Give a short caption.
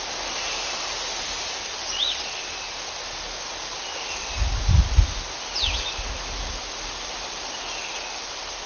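Outdoor ambience.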